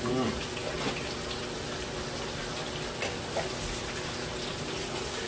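Steady sizzling and bubbling of fish and french fries frying in hot oil, with a faint click of metal tongs about two and a half seconds in.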